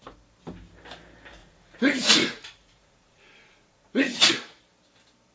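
A man sneezing twice, about two seconds apart, each a short loud burst; light clicks of trading cards being handled come just before.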